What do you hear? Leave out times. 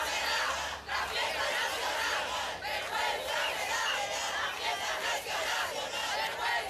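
A large crowd of protesters chanting a short slogan in unison, over and over.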